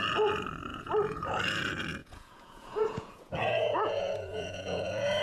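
A dog barking in short, evenly spaced barks, about one every two-thirds of a second, stopping briefly around the middle. It then barks again over a drawn-out, wavering growl.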